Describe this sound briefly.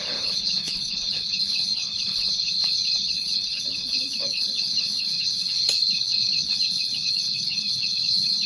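Night insects, crickets among them, trilling in a steady high buzz.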